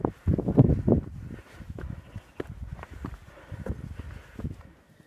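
Footsteps on a rocky mountain path, irregular short steps on stone slabs and loose stones, over faint wind.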